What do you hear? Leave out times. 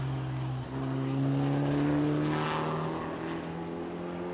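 GT race cars accelerating hard out of a corner one after another, the engine note climbing in pitch and dropping back at each upshift.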